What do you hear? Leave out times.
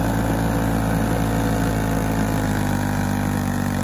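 Go-kart's small engine revved a couple of times.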